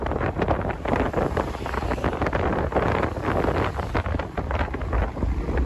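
Loud wind buffeting the microphone of a moving motor scooter, an uneven rushing rumble with rapid gusty flutter.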